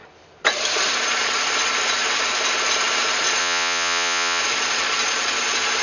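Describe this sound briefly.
A single sharp click.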